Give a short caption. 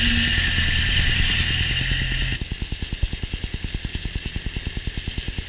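Kubota B7610 compact tractor's three-cylinder diesel engine running while clearing snow.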